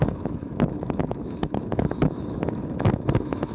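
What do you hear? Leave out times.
Bicycle rolling down a rough gravel-and-dirt track: a steady crunching rumble from the tyres with frequent sharp knocks and rattles as the bike jolts over ruts and stones.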